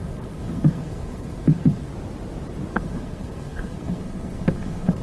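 A small black-capped tit pecking at food on a log: irregular dull knocks, about seven in all, the loudest a quick pair about one and a half seconds in.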